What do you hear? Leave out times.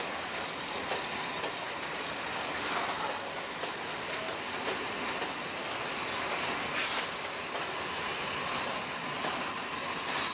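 Freight train of coal hopper wagons rolling past: a steady rumble and clatter of steel wheels on the rails with the odd knock.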